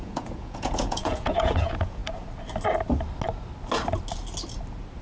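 Scattered clicks, knocks and rustling of a person climbing into the driver's seat of a Land Rover Defender and handling the ignition keys, with two sharper knocks about one and a half and three and a half seconds in. The engine is not yet running.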